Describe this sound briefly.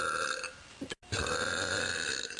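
A young woman belching over and over.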